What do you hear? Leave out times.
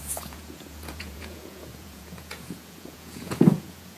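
Kittens scampering and pouncing on a quilt over a wooden floor: scattered soft thumps, paw scrapes and fabric rustles at an irregular pace.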